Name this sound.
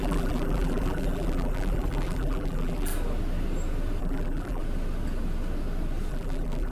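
bus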